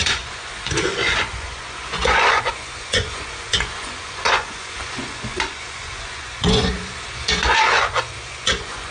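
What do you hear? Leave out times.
A metal utensil scrapes and stirs browned pork and vegetables against the bottom of a cast iron pot over a steady sizzle, working the browned bits loose. The strokes come irregularly.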